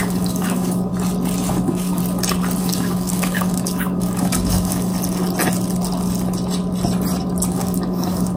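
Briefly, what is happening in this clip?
Soft close-up chewing and biting of seafood-boil food, corn on the cob among it, with scattered small mouth clicks and ticks, over a steady low hum.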